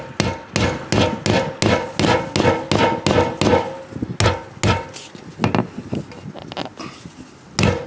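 Hammer tapping push-in plastic anchors through a marker-light fixture into an RV's body, sharp even taps about three a second. The taps pause for a couple of seconds, then start again near the end.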